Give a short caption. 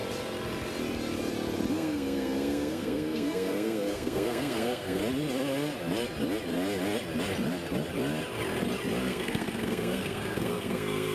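Dirt bike engine heard close up from the bike, revving up and down without pause while being ridden off-road over rough, rocky ground.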